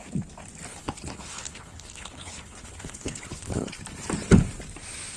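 Puppies eating dry kibble from a metal dish: irregular crunching and chewing with small clicks and knocks, and one louder knock a little before the end.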